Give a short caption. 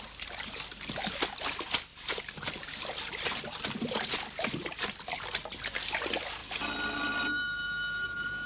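Rustling and splashing of someone crawling through marsh reeds and shallow water.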